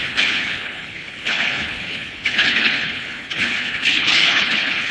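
Padel rally: the ball struck by rackets and bouncing on the court, five sharp hits about a second apart, each echoing in a large indoor hall.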